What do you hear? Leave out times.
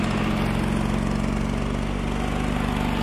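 Flymo L47 two-stroke hover mower engine running after a pull-start, its revs rising and falling unevenly.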